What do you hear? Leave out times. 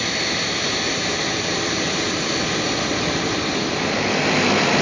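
Airliner engines as one aircraft after another taxis past. First a Douglas DC-8's four jet engines.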